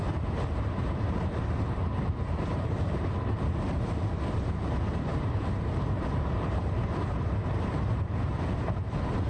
Recorded from inside a car going ~65MPH with a broken Skullcandy headset microphone. All windows were open.
Car, driving, noise, open, white, whitenoise, wind, window, windows